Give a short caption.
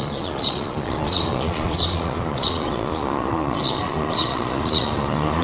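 Boeing 747 freighter passing low on approach with gear down.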